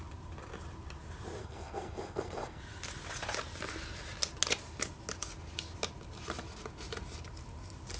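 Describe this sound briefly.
Paper sticker sheet being handled and alphabet letter stickers being peeled off their backing: scattered small clicks, crinkles and rustles of paper, heard over a faint steady hum. The letters stick stubbornly and are hard to lift without tearing.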